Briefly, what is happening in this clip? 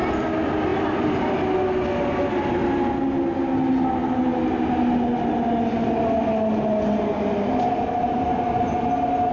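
Yokohama Municipal Subway 3000A-series train heard from inside the car, running with a steady rumble and motor hum.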